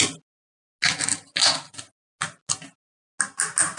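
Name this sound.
toy can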